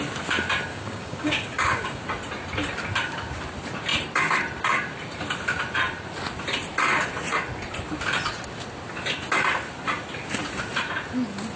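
Irregular short rustles and light clicks, every second or so, as a kitten scrabbles at dry grass and toys on paving stones.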